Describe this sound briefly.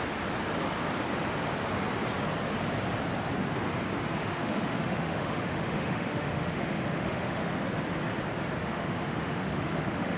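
Steady rushing of water, an even wash of noise that holds at one level without distinct breaks or surges.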